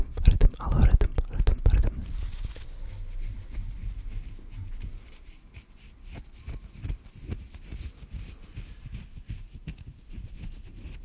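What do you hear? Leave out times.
Close-miked ASMR hand sounds: fingers fluttering, rubbing and scratching right at a microphone.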